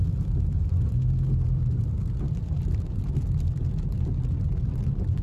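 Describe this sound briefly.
Inside a moving car in heavy rain: steady low rumble of the engine and tyres on the wet road, with rain hitting the roof and windshield.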